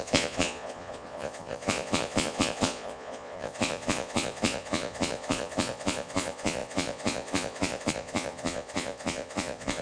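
1928 John Deere Model E 1½ hp hit-and-miss engine running under a rising alternator load. Its firing beats come unevenly at first, then from about three and a half seconds in it fires on every cycle in a steady run of beats, the governor holding it firing because it is being strained.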